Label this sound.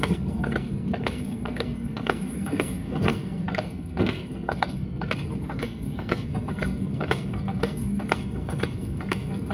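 horse hooves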